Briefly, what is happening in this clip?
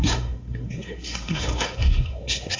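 Trading cards being flipped through a handheld stack, each card slid off the pack with a short, sharp click or snap.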